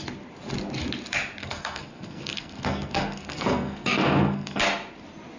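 Irregular knocks, clatters and short scrapes as the cut-up mobile phone's plastic and metal body pieces are handled, busiest about halfway through.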